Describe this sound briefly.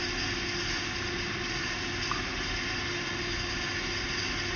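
Steady, even hum and hiss of background noise, with a faint constant tone running through it and no distinct strokes or clicks standing out.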